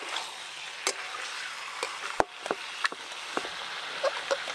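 Yam stalks and hilsa fish heads sizzling in oil in a metal karahi, with a metal spatula knocking and scraping against the pan several times as they are stirred.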